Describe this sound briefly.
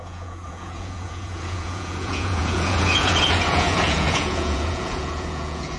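Harsco rail grinder train passing at speed.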